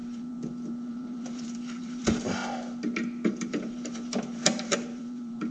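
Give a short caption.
Scattered metal clicks and clinks of a hand tool working the steel spring adjuster on a snowmobile's rear suspension, being reset to stiffen the spring. A steady low hum runs under them.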